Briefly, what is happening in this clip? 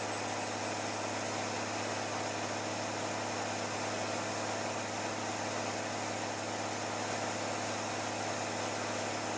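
A 13.3-litre turbocharged diesel railcar engine, built for KiHa 201/261 DMUs, running steadily on a test stand.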